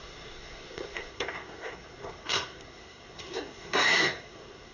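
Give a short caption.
Light handling sounds as a sugar cube is set into the launcher's rail: faint rubbing and scattered small clicks.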